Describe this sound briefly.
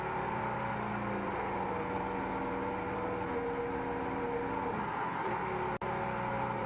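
High-pressure sewer jetting machine running steadily, its engine and pump driving water through the jetting hose into a drain line.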